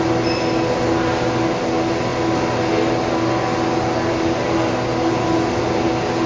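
Steady mechanical hum with several held tones under an even hiss, unchanging throughout.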